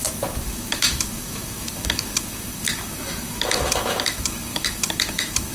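Computer keyboard being typed on: separate keystrokes with uneven gaps, then a quicker run of several near the end.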